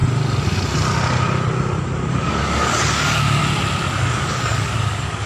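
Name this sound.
motorcycle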